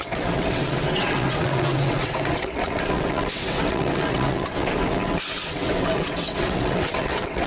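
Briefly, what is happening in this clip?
Workshop power press running with a steady motor hum, with frequent clanks and clinks of steel parts being handled in the die.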